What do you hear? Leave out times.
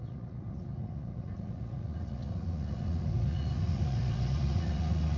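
Norfolk Southern diesel locomotives approaching, a low engine rumble growing steadily louder as the train nears.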